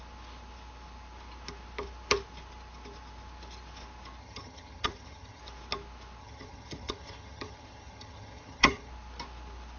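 Two hand-cut gears on brass-tube axles turned against each other by hand, their teeth meshing in irregular clicks and crunches, a few much louder than the rest. The teeth are still unfiled from cutting on a bandsaw, so the mesh crunches and catches in spots.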